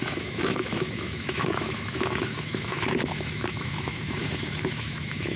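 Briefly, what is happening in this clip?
Live climbing perch and snakeheads thrashing in a plastic bucket.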